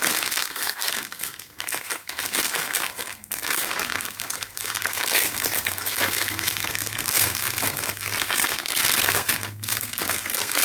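Plastic courier mailer crinkling and crackling irregularly as hands pull and tear it open.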